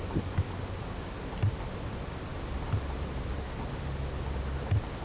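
A handful of faint, scattered computer mouse clicks over low room hiss, two of them louder than the rest.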